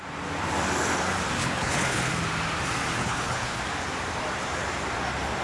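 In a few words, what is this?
traffic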